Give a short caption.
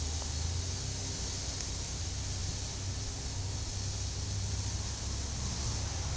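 Wind buffeting the camera microphone.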